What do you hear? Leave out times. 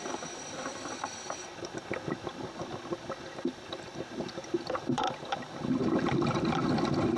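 A scuba diver's breathing heard underwater through a regulator.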